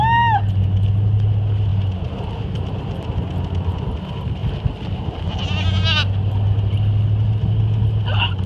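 Goats bleating: a short arching call just after the start, a longer wavering bleat about six seconds in and a brief call near the end, over a low steady hum.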